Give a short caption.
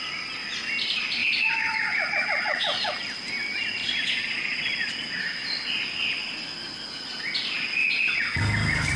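Small birds chirping and trilling, several calls overlapping, over a steady high tone.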